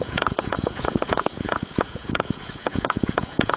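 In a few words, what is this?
footsteps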